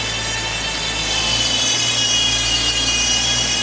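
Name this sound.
welding arc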